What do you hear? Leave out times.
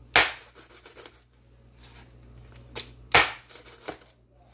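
Cleaver chopping crispy pork belly on a wooden cutting board: a handful of sharp chops as the blade strikes the board.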